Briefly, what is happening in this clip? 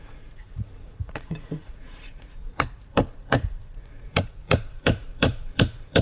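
Large bushcraft knife blade chopping into a log.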